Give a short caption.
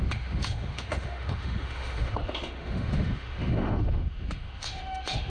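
Bricklaying: a steel trowel scraping mortar on the board and along the face of perforated clay bricks, with scattered sharp clicks and knocks as bricks are set and tapped into place. A steady low rumble runs underneath.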